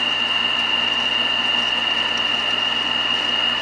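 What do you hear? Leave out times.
New electric water pump being primed: water poured into its port, over a steady high-pitched whine throughout.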